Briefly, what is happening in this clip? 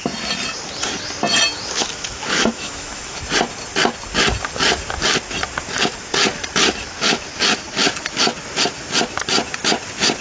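Large kitchen knife chopping vegetables on a wooden cutting board, each stroke a sharp knock of the blade on the wood.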